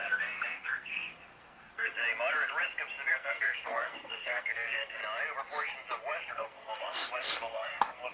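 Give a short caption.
A weather forecast voice, thin and muffled as if played through a small speaker, announcing thunderstorms.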